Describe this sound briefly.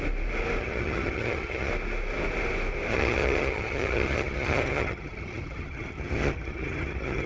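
Street stock dirt-track race car's engine heard from inside the car, running hard at racing speed, its pitch wavering as the throttle is worked. The level dips briefly a few times.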